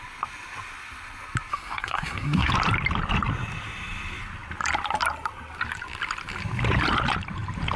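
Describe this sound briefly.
Scuba diver breathing through a regulator underwater.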